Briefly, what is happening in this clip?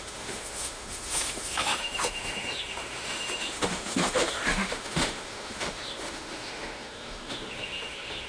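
Dogs rummaging in a hedge and among torn paper.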